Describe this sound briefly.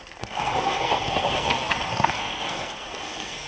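Water sloshing and splashing around an inflatable pontoon boat's tubes as it is pushed off from the shore into shallow water.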